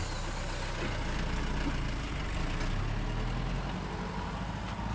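Jeep engine running loud and steady close by as the vehicle moves off.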